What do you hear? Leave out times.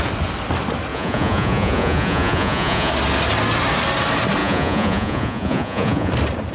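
Refuse lorry running in the street, with sharp knocks and clatters of plastic wheelie bins being wheeled over paving and handled at the truck.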